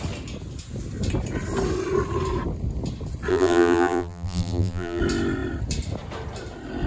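Brahman cattle mooing: four short calls, a second or two apart.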